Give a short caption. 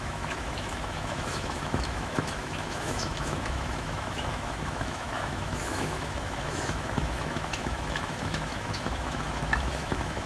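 Eating sounds: wet chewing and slurping of whole octopus, with scattered small clicks over a steady hiss.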